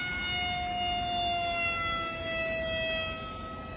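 The electric motor and propeller of an RC foam-board F18 whining steadily in flight, its pitch sliding slowly lower.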